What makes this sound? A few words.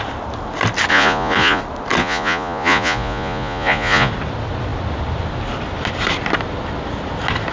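plastic bag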